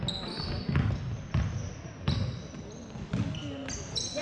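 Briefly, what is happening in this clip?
Basketball game in a large gym: a ball bouncing on the hardwood floor amid the players' footwork, with players and spectators calling and shouting in the echoing hall.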